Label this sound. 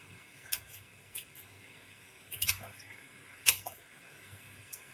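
scissors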